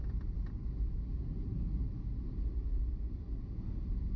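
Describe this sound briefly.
Steady low rumble inside the cabin of a Boeing 737-400 taxiing, its CFM56 turbofan engines running at idle and its wheels rolling over the pavement, with a faint steady engine whine above the rumble.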